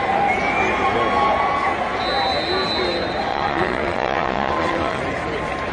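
Stadium crowd: many voices talking and calling out at once, a steady babble, with a short high whistle a little over two seconds in.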